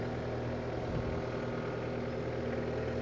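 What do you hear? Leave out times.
New Holland Boomer 50 compact tractor's diesel engine running at a steady, even pitch as the tractor backs slowly over the mower deck in low range and four-wheel drive.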